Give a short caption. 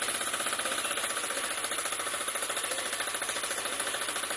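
Yanmar diesel engine running steadily while driving a 3 kVA generator, with a fast, even knocking beat.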